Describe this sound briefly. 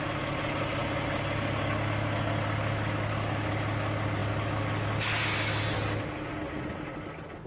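Kenworth T660 truck's diesel engine idling steadily.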